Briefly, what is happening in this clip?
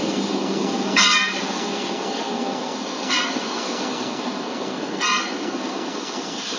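A horn gives four short toots, the first two a little longer than the last two, over a steady engine drone.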